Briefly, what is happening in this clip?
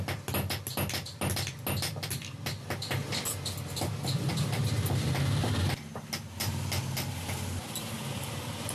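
Hand hammer striking a pair of pliers on a small steel anvil block, peening the pivot rivet with quick, irregular metal-on-metal blows.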